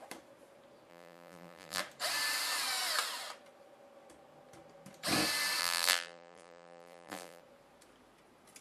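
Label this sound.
electric screwdriver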